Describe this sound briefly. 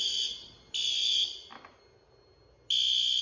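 System Sensor horn strobe sounding in the temporal-three evacuation pattern.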